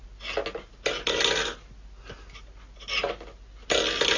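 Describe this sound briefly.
Stainless steel pet bowl scraping and clattering on a wooden floor under a cat's paw, in a string of short separate bursts.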